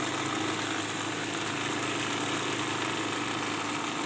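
Single-shaft food waste grinder running steadily under load while grinding waste, an even, loud machine noise.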